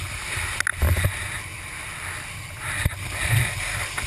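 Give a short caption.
Wind buffeting the microphone and water rushing past a kiteboard skimming over the sea, with a steady low rumble.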